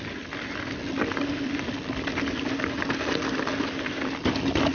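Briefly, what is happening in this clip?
Ibis Ripley mountain bike rolling fast down a dirt singletrack: tyres crunching over dirt and leaves and the bike rattling over bumps, with wind rushing over the camera's microphone.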